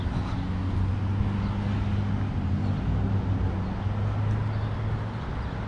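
Street traffic: a motor vehicle's engine running with a steady low hum.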